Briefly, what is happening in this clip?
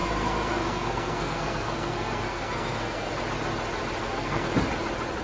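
Praga V3S truck's air-cooled Tatra six-cylinder diesel running under way, heard from inside the cab.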